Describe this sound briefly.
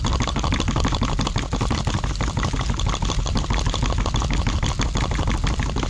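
Small electric motor of a miniature homemade juice machine running steadily with a fast rattling buzz.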